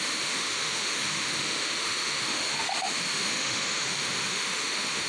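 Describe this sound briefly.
Steady outdoor hiss.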